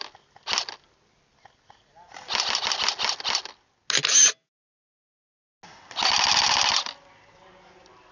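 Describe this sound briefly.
Airsoft guns firing.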